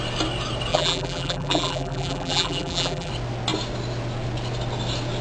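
Wire whisk stirring gravy in a stainless steel saucepan, with light, irregular clicks and scrapes of metal on metal, over a steady low hum.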